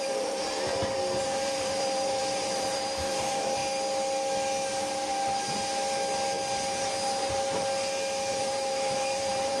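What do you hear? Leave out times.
Canister vacuum cleaner running steadily, its floor nozzle pushed over a hard floor, with a constant high whine over the motor's rushing noise.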